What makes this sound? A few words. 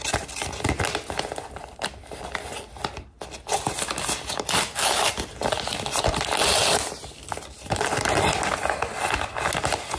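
plastic packaging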